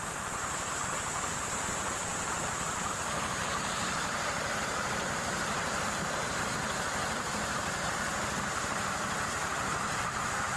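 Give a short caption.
Motorized corn sheller running steadily, shelling corn ears still in their husks.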